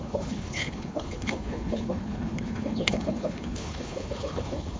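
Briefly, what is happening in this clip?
Metal tongs clicking and tapping against a wire grill grate as pieces of pork intestine are laid on over charcoal, a few sharp clicks spread through.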